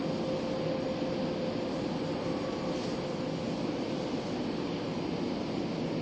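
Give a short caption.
Nagoya Municipal Subway 6050 series electric train running between stations, heard from inside the car.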